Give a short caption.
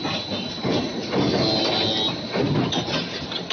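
Automatic steel chain bending and welding machine running: irregular metallic clanking and clattering as the chain links are fed through the tooling, over a steady high-pitched whine.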